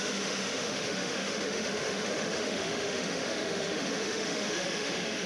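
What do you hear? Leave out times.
Loco-hauled passenger train carriages rolling past on the rails behind an EP07 electric locomotive: a steady, loud rumble of wheels on track.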